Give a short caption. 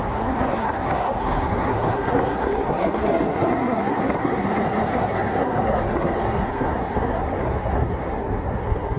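High Speed Train (Class 43 diesel power car with Mk3 coaches) approaching and passing at speed.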